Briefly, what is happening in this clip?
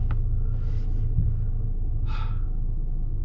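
Steady low rumble of a car's engine and tyres heard from inside the cabin while driving.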